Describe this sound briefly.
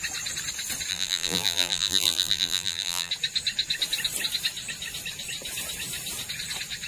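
Night chorus of insects and frogs: a steady high trill throughout.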